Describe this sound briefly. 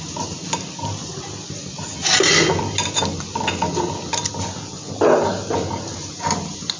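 A hand stirring thin gram-flour (besan) batter in a steel pot, working out the lumps, with soft sloshing and small clinks against the metal.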